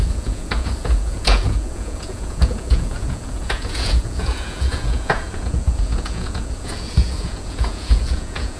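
Scattered small clicks and knocks of plastic and rubber as hands push a rubber hose connector, its clamp already fitted, onto a dishwasher's plastic sump housing. A few sharper clicks stand out, about one and a half and three and a half seconds in.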